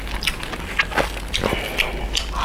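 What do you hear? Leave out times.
Close-miked eating sounds of brown crab: chewing and crunching of the meat, with short cracks and crackles as the shell and meat are pulled apart by hand.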